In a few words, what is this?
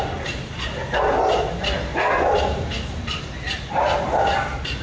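dog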